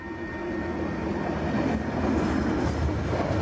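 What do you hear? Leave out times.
Level crossing alarm bells ringing steadily.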